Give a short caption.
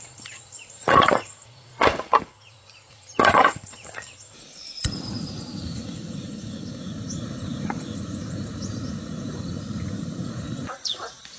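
Dry wood knocking and cracking.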